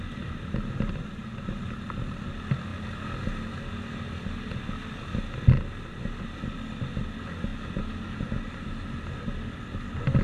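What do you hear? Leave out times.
Motorcycle engine running as the bike is ridden in slow traffic, with wind noise on the microphone.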